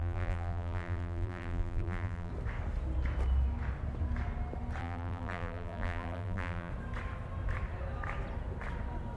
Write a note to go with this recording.
Ils sont une vingtaine de femmes et d'hommes. Ils suivent de jeunes mariés, chantent et frappent dans leurs mains. Je suis loin de la scène. Le son capté est donc de basse qualité.